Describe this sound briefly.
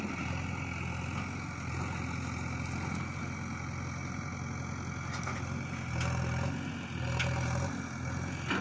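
JCB 3DX backhoe loader's diesel engine running steadily under load while the backhoe bucket rips out brush and small trees, with crunching and snapping of wood over the engine.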